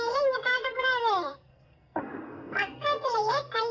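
A child's high-pitched voice speaking, with a short pause about halfway and a brief hiss as the voice resumes.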